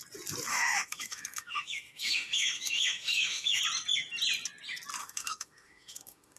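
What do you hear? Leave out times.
House crows feeding at bowls and scraps on concrete: scattered pecks and crunches.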